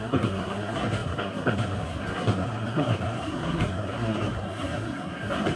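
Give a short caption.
Heavy industrial machinery running, with continuous clattering and rattling over a steady hum and a faint whine.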